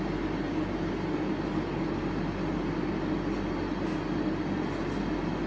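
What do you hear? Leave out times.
Thread-rolling machine running: two grooved cylindrical dies rolling a thread onto a steel bar under coolant, a steady mechanical drone.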